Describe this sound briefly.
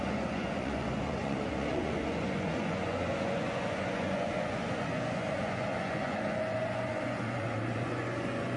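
MAESA military truck's engine running steadily.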